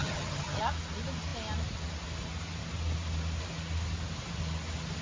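Pontoon boat's outboard motor running steadily under way, a low even hum.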